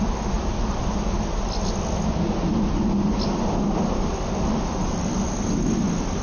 Lamkowo, Łąka - Summer meadow near Lamkowo
Grass, wind, crickets, plane.